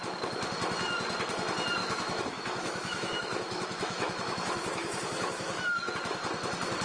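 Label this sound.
generator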